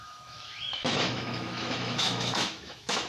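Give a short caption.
Scattered knocks, clunks and rattles of metal parts and tools being handled on a steel workbench.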